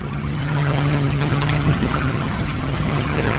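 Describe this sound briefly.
Single-turboprop Air Tractor AT-802 Fire Boss air tankers droning as they fly past, with wind noise on the microphone.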